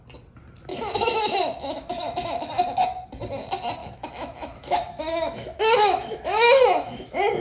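A toddler laughing hard in repeated bursts of giggles, with a few louder rising-and-falling peals of laughter near the end.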